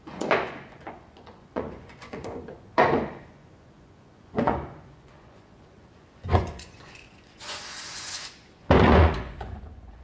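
A series of light clicks and knocks from handling small metal wheel weights and a cardboard box, then a one-second hiss of brake cleaner sprayed from an aerosol can, followed just after by a loud knock.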